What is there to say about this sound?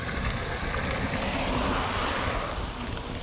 Sound effects > Vehicles
Car 2025-11-02 klo 13.27.55
Sound recording of a car passing by in windy conditions. Recording done next to Hervannan valtaväylä, Hervanta, Finland. Sound recorded with OnePlus 13 phone. Sound was recorded to be used as data for a binary sound classifier (classifying between a tram and a car).
Car, Field-recording, Finland